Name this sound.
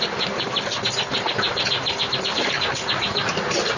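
chirping animal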